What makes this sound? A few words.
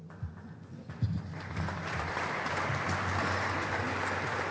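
applause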